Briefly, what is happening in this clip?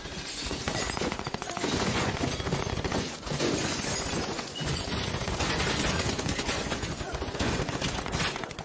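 Heavy gunfire: sustained runs of rapid shots, with a few brief lulls.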